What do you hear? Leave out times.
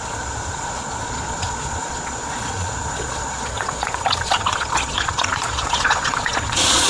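Tap water running steadily into a metal pot as leafy greens are washed by hand.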